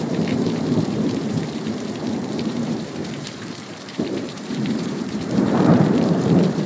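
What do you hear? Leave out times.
Thunder rolling over steady rain.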